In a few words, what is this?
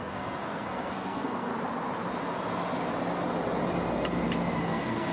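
siren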